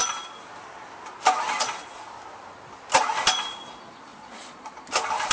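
Recoil pull-starter of a PowerWise 3500 portable generator yanked four times, each pull a short rasping whirr of the rope with the engine turning over. The engine does not catch: a no-start.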